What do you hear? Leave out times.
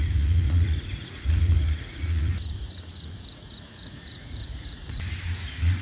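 Steady, high-pitched chorus of insects.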